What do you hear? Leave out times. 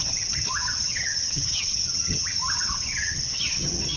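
Birds chirping in forest, many short quick calls over a steady high-pitched insect drone, with irregular low rumbles underneath.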